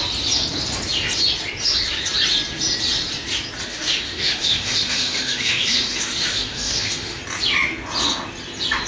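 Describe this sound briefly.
Nature recording of many birds calling.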